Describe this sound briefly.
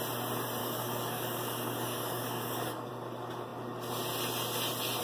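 Ammco bench brake lathe running with a brake rotor spinning on its arbor, a steady motor hum under a bright hiss from sandpaper held against the spinning rotor faces to clear the metal shavings left by the cut. The hiss drops away briefly a few times.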